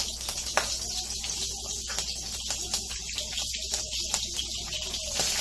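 Curry leaves, green chillies and cumin seeds sizzling in hot oil in a kadai, a steady hiss dotted with many small pops and crackles. The sizzle grows louder near the end.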